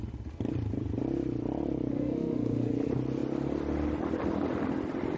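A motor vehicle engine running close by: a steady drone that gets louder about half a second in and then holds.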